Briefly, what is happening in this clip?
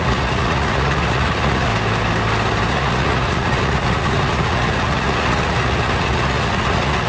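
Heavy stone-crusher plant machinery running steadily: a loud, unbroken low hum with a constant drone and no separate knocks or changes in pace.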